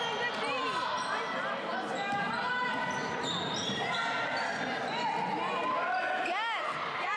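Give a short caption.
Live basketball game sounds in an echoing gymnasium: a ball bouncing on the hardwood court, sneakers squeaking sharply a few times as players cut and stop, and a constant mix of players' and spectators' voices.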